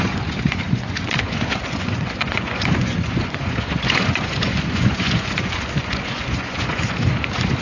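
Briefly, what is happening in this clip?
Bicycle riding along a dirt forest path: a steady low rumble of the ride, with many scattered sharp clicks and rattles, a few of them loud.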